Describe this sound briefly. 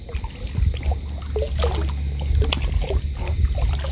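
Kayak paddle strokes in calm water: blades dipping and dripping in irregular clusters of small splashes and trickles, over a steady low rumble.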